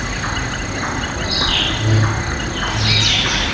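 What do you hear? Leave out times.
Birds chirping: a few short high calls and descending chirps early on.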